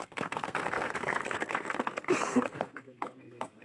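Small crowd applauding: a dense patter of hand claps for about three seconds, thinning to a few scattered claps near the end.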